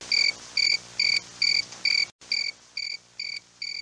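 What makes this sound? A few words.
chirping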